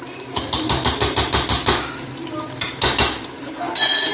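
A wooden spoon knocking against a clay cooking pot in a quick run of about a dozen taps, then a few more knocks and a short scrape near the end.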